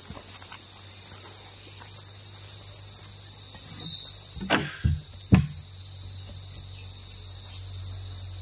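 Steady high-pitched chorus of insects, with three sharp knocks close together about four and a half seconds in.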